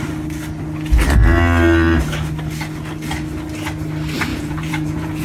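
A mother cow gives one low moo, about a second long, roughly a second in, while tending her newborn calf.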